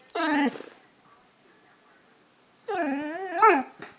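A dog making two drawn-out, howl-like vocal calls: a short one falling in pitch near the start, then a longer one near the end whose pitch rises and falls.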